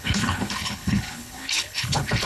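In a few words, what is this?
washing machine pulsator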